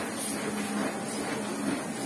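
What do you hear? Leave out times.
Heidelberg KORS single-colour sheetfed offset press running at production speed.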